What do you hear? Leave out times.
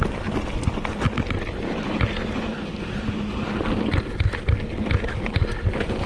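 Mountain bike rolling over a rough, stony desert track: tyres crunching over stones while the bike rattles and knocks with each jolt.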